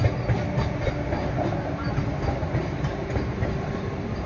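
Vande Bharat Express electric trainset rolling slowly past. It makes a steady rumble and hum, with its wheels clicking over the rail joints.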